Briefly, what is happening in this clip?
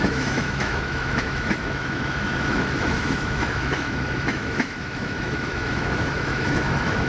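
Passenger train hauled by a CFR LDH diesel-hydraulic locomotive running at speed, heard from an open carriage window.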